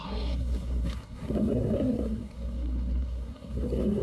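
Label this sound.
cat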